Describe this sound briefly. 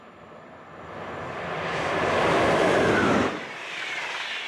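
Deutsche Bahn Intercity train, hauled by a Class 101 electric locomotive, passing at speed.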